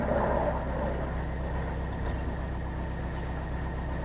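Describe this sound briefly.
Narrowboat engine running steadily at slow cruising speed, a low, even hum.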